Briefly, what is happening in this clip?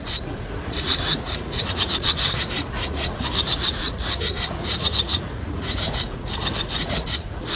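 Swallows calling at the nest.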